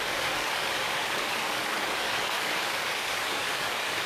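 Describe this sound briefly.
Steady hiss of rain falling.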